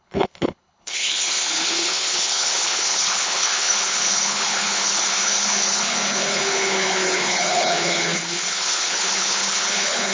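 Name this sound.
angle grinder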